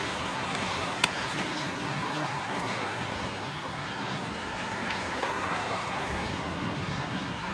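Valley Railroad steam locomotive 3025 and its train rolling away into the distance: a steady low rumble with a few faint clicks from the wheels.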